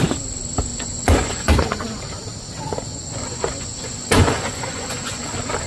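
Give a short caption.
Steady high-pitched insect chorus.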